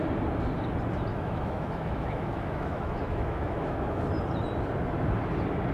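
Boeing 787-9 airliner's twin jet engines at climb power, a steady roar from the jet climbing away after takeoff, dropping off sharply at the very end.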